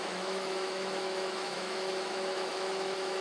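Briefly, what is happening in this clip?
Countertop blender motor running steadily at high speed, blending frozen blueberries into a green smoothie.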